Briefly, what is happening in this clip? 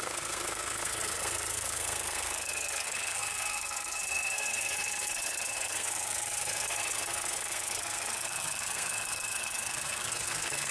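Large electric-powered scale RC helicopter, a Bell 206 JetRanger model with a 3.37 m main rotor, hovering and flying slowly close by. Its main rotor makes a steady whir, and the electric drive and tail rotor give a steady high whine.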